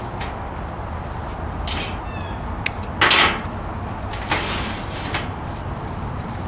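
Hydrangea flower heads and leatherleaf fern rustling and brushing as stems are handled and pushed into a glass vase, with a few light clicks. The loudest rustle comes about three seconds in.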